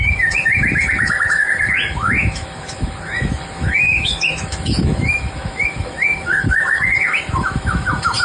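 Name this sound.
songbird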